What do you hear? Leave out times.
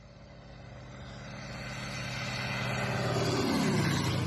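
Crop-spraying airplane's engine and propeller on low passes.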